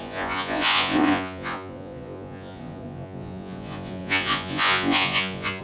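Quick clinking and scraping of a knife against a steel plate while a chicken is skinned and cut by hand, in two clusters of short strokes, one near the start and one past the middle.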